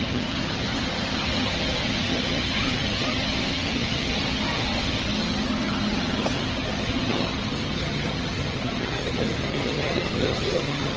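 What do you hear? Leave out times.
Street ambience: indistinct voices of people nearby over a steady low hum and constant background noise.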